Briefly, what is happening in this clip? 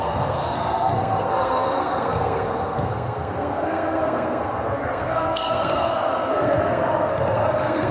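Basketballs bouncing on a hardwood gym floor, with indistinct voices and court noise echoing in a large hall.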